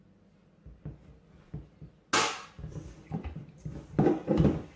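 Bread dough being mixed by hand in a stainless steel bowl: irregular soft knocks and handling noises, with one sharper knock about two and a half seconds in.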